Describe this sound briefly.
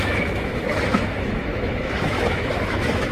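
Pool water splashing and sloshing as a swimmer swims a breaststroke drill, over a steady noisy background.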